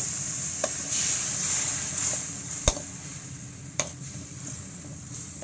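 Spice masala paste sizzling in a metal kadai just after a splash of water, the sizzle slowly dying down as the paste is fried. A metal spatula stirs it, knocking sharply against the pan about four times, loudest about three seconds in.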